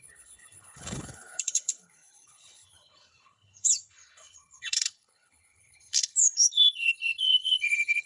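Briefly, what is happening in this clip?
Brown-chested jungle flycatcher singing: sharp high chirps.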